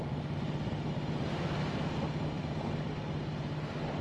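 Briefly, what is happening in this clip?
Motorcycle engine running at a steady speed while riding, its drone mixed with wind and road noise.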